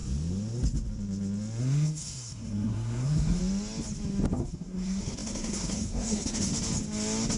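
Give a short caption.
Ford Mustang EcoBoost's turbocharged four-cylinder engine on track.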